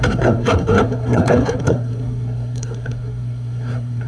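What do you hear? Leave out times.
A capybara moving about and feeding in bathwater, recorded underwater: several clusters of sharp clicks and knocks.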